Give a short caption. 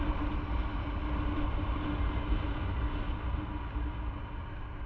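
Motorcycle engine running while riding, with no speech.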